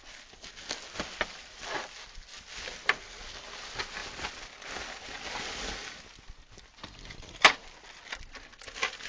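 Bubble wrap and clear plastic packaging crinkling and rustling as a wrapped pack is handled and moved, with scattered crackles and clicks; one sharp click, the loudest sound, a little past the middle.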